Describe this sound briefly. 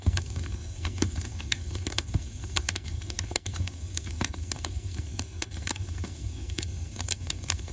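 Wood fire burning in a fireplace: a steady low rumble with frequent, irregular crackles and pops.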